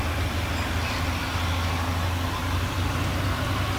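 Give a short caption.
Steady low rumble of a passenger train hauled by a Hitachi diesel-electric locomotive, rolling slowly away into the station.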